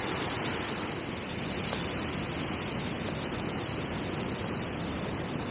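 Steady wind noise: a low rumble of wind buffeting the microphone, with a hiss of wind through the tall bankside grass and reeds.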